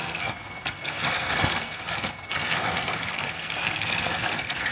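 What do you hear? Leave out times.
Wood lathe motor running steadily while a hand chisel cuts a spinning wooden spindle: a rough scraping hiss over the motor's hum that swells and eases as the tool bites.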